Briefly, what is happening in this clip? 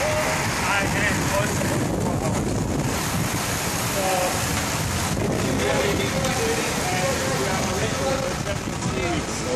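Steady wind rushing over the microphone of a camera carried on a moving road bike, mixed with road noise.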